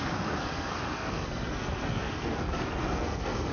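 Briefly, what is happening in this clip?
Strong wind buffeting the microphone over storm waves breaking and washing up the beach.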